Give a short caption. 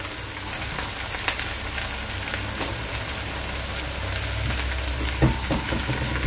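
Beef and sliced vegetables sizzling in a hot oiled non-stick wok while a wooden spatula stirs them, with scattered scrapes and taps of the spatula on the pan.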